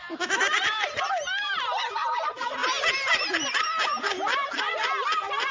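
A group of women laughing and calling out at once, many voices overlapping without a break.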